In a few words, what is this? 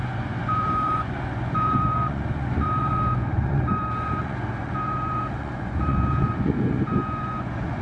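reverse alarm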